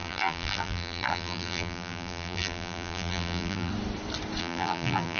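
A few scattered light taps and clicks, with a faint low steady drone entering about halfway through.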